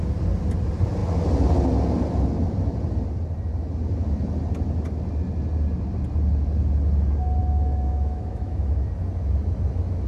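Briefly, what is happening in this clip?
Cessna 208 Grand Caravan's PT6A turboprop engine and propeller, a steady drone inside the cockpit during landing.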